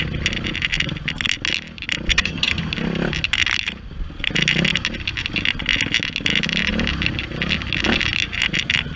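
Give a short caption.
Dirt bike engine running and revving up and down as the bike rides over rough, rutted ground, under constant rattling and knocking of the bike and its mounted camera.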